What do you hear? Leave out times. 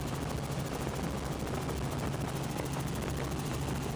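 Helicopter in flight heard from inside the cabin: a steady drone of engine and rotor with a strong, even low hum that does not change.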